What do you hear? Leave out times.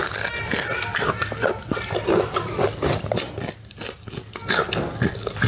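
Close-up crunching and chewing of crisp raw green fruit wedges dressed in chili salt and fish sauce: many sharp, irregular crunchy bites and chews.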